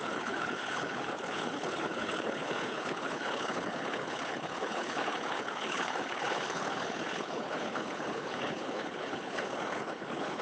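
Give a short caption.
A pair of class 37 diesel locomotives, English Electric V12 engines, working hard at the head of the train and heard from the coaches behind, mixed with rushing air and wheel noise.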